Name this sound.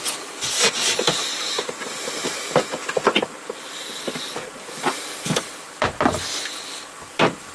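plastic shelf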